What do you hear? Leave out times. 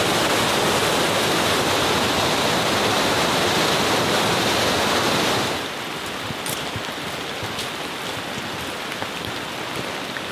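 Steady rushing noise of running water, cut into sections.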